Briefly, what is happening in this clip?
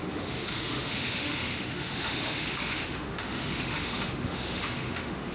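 Tiny 1:64-scale remote-control toy car's electric motor and gears whirring in short runs as it is driven about, stopping and starting again many times.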